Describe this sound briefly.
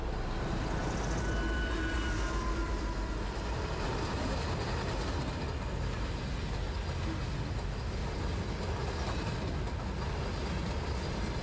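Diesel-hauled works train, led by a class 55 and an ex-DB class 233 Ludmilla diesel locomotive, running past on the rails. Its engines and wheels make a steady, loud rumble.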